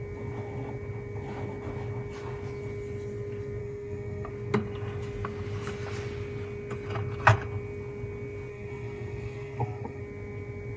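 Steady electrical hum from a tabletop egg incubator, with a few light taps of eggs and plastic being handled, the sharpest about seven seconds in.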